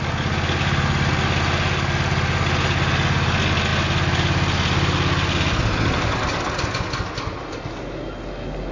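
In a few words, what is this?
small gas engine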